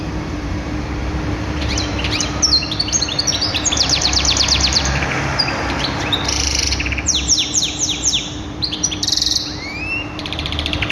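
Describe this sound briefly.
Domestic canary singing: scattered quick chirps and sweeping whistled notes, breaking into fast rattling trills.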